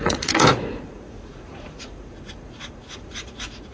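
Small art tools handled on a desktop: a brief clatter of light knocks in the first second, then a few faint, light ticks spaced irregularly.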